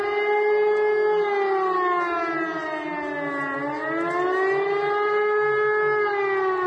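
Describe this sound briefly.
Civil-defence air-raid siren sounding the warning signal.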